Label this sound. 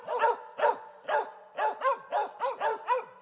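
dog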